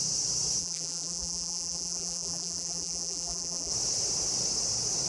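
Steady, high-pitched insect chorus, even and unbroken.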